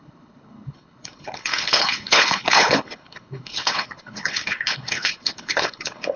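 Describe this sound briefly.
Plastic trading-card pack wrapper crinkling and tearing as a pack is opened.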